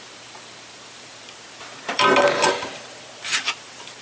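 Two short clatters of tools or objects being handled and set down at a workbench, the first and louder about two seconds in with a brief ringing, the second about a second later.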